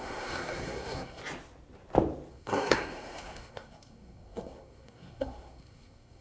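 Fat-bike wheel with a knobby studded tyre being handled: rubbing of the rubber against the hands, then two sharp thumps a little under a second apart as the wheel is set down flat, followed by a few lighter knocks.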